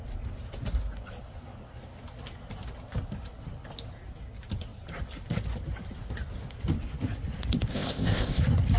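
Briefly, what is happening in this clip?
Golden retriever puppies' paws and claws on wooden deck boards as they run and scuffle.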